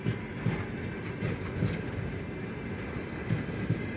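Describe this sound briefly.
Freight train wagons (tank cars, boxcars and enclosed auto-rack cars) rolling past close by. The wheels clack over the rail joints in a repeating rhythm above a steady rolling rumble.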